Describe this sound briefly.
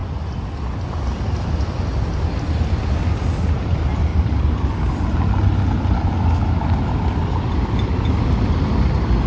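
Steady city street traffic noise, the running of many cars on a busy road, with an occasional car horn.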